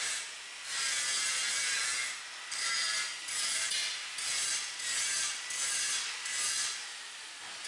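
Thick rubber glue hose rubbing and scraping as it is handled and dragged, in a run of short rasping rubs, about one every two-thirds of a second through the middle.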